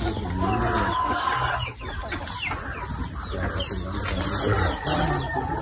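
Chickens clucking, loudest in the first two seconds.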